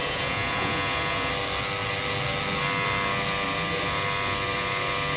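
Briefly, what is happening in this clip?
Electric tattoo machine buzzing steadily as its needle runs over the skin, lining the outline of a tattoo.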